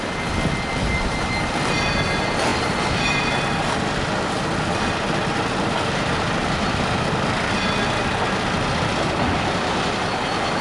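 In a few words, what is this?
locomotive bell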